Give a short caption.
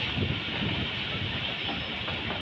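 Passenger train running at speed, heard from an open coach doorway: a steady rumble of wheels on rails with many small clicks over the joints and a constant hiss.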